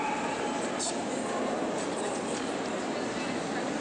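Steady din of a crowded indoor exhibition hall: many people talking at once, blurring into one continuous noise. A short click comes about a second in.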